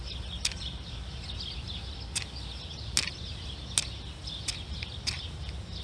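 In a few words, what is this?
match strike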